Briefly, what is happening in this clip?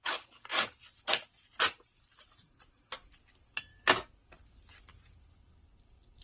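Paper being handled at a craft table.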